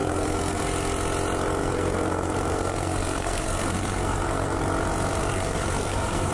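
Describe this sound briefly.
Minibike's Predator Ghost single-cylinder engine pulling hard at speed, its pitch climbing slowly under throttle.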